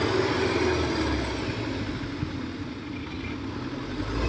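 Engine of a small tracked rice-sack carrier running as it labours in deep mud, unable to move forward. The engine sound fades a little in the middle and grows louder again near the end.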